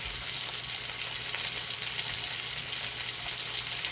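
Salmon fillets frying in oil in a nonstick pan, a steady sizzle with fine crackling.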